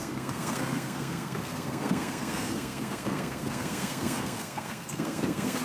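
Wind buffeting the microphone over water lapping against the hulls as a small boat comes alongside a schooner. A low steady hum drops away about four and a half seconds in.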